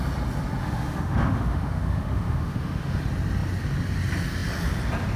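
Case backhoe loader's diesel engine running steadily as it pushes snow with a plow box, with wind buffeting the microphone; a brief louder noise about a second in.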